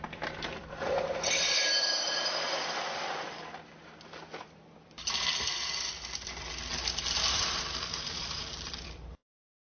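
Whole coffee beans poured in a steady rush into an empty glass jar for about two seconds, then, after a short pause, poured from the jar into the plastic hopper of an espresso machine's grinder for about four seconds, cutting off suddenly near the end.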